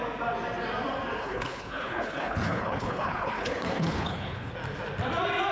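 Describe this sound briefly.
Futsal ball being kicked and bouncing on a sports-hall floor, with sharp knocks scattered through, under constant shouting and calling from the players.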